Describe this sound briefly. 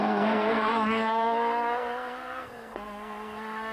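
Peugeot 106 rally car's four-cylinder engine at full throttle, the note climbing and dropping back again and again as it shifts gear and lifts for the bends.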